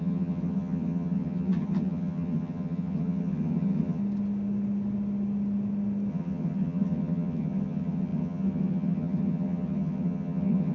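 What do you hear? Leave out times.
Claas combine harvester running steadily while unloading threshed oats through its auger into a trailer, heard from the cab as a loud, even drone with one strong low hum.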